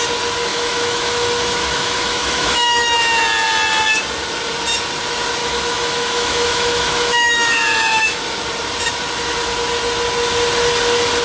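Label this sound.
router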